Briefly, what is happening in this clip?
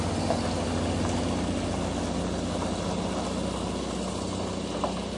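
Air-cooled flat-four engine of a 1971 VW Type 2 Bay Window camper van pulling away, its sound fading steadily as the van drives off.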